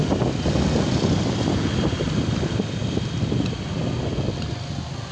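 Wind buffeting the microphone of a phone carried on a moving motorcycle, over the motorcycle's engine and road noise. The rumble eases slightly toward the end.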